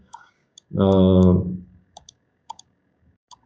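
A man's drawn-out "uh" hesitation about a second in, then a handful of short, sharp computer mouse clicks spread over the next two seconds as the map is moved.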